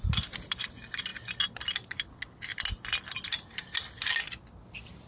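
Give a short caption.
Metal hand tools and brake caliper parts clinking and tapping against each other: a run of quick light clicks.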